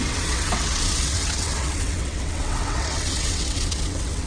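Freshly poured crepe batter sizzling steadily in a hot nonstick frying pan over a gas flame.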